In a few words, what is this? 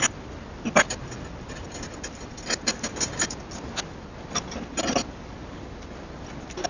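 handling noise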